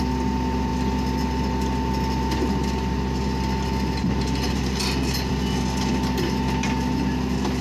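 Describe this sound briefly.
Heavy construction machine's engine running steadily, with a thin high whine over it through most of the stretch.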